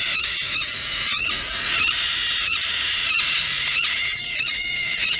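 High chirping animal calls repeating about every three-quarters of a second, over the steady hiss of a gas torch flame heating a radiator tank seam.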